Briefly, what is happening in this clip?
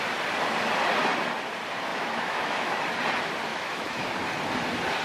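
Express passenger train coaches rushing past at high speed in heavy rain.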